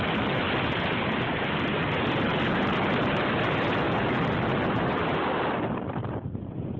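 Loud rushing wind and road noise in a Porsche at high speed, heavy on the microphone, with no clear engine note. It starts suddenly and dies away about six seconds in.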